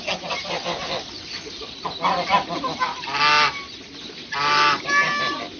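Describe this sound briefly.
Geese honking.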